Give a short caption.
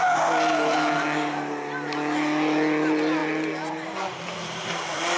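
Peugeot 106 hillclimb car's engine running hard through tight bends, its pitch shifting as the driver lifts and gets back on the throttle, with tyres squealing in the corners.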